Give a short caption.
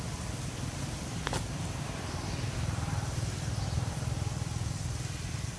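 Steady low engine rumble, like a motor vehicle running.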